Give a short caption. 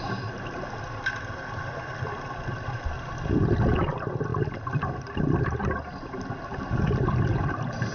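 Scuba divers breathing through their regulators, heard underwater: a short hiss on an inhale every so often and low bursts of exhaled bubbles, over a steady underwater hum.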